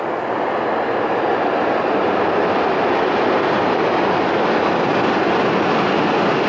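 Tohoku Shinkansen high-speed train running at speed, a steady rushing noise that grows louder as it approaches.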